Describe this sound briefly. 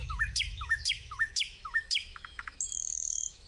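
Small birds chirping in short, downward-sweeping calls, in two bouts.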